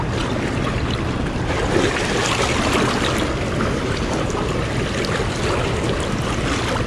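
Fast-flowing river water rushing and splashing around bare feet and legs wading in the current.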